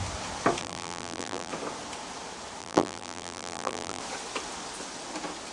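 Steady hiss of rain with scattered sharp clicks and taps, the loudest about two and a half seconds in.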